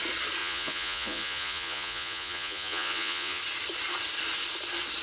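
Boiled taro corms (kochur mukhi) sizzling loudly as they go into hot mustard oil in a wok and are stirred with a spatula. The sizzle cuts off suddenly near the end.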